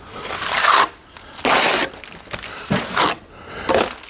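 A darby scraping across a wet stucco base coat to flatten it, in a few strokes: one long stroke lasting about a second, then shorter ones.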